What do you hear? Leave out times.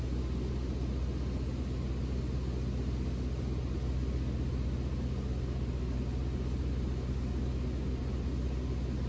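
Light aircraft's engine and propeller droning steadily inside the cockpit on final approach.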